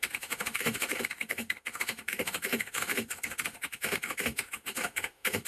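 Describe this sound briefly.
Fast typing on a computer keyboard, a rapid stream of key clicks at about 85 words per minute.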